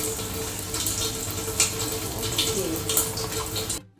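Beef tendon sizzling in a hot wok on a gas stove as coconut milk goes in: a steady hiss with scattered crackling pops. The sound cuts off suddenly near the end.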